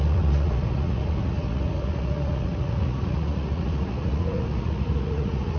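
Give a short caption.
Inside a 2010 New Flyer DE40LFA hybrid bus under way: the Cummins ISL diesel engine and Allison EP40 hybrid drive run with a deep steady drone, while whines glide up and down in pitch as the bus speeds up and slows.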